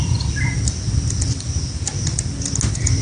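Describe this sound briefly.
Wild birds chirping in short, scattered calls on and off, over a steady faint high-pitched insect buzz and a low rumble of outdoor noise, with a few sharp clicks.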